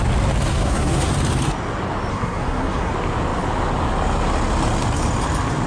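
Motor scooter engine running as it rides up the cobbled street, cutting off suddenly about one and a half seconds in. Quieter steady street traffic noise follows.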